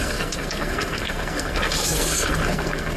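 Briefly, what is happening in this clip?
Spicy stew bubbling at a boil in a cast-iron pan on a portable butane gas stove.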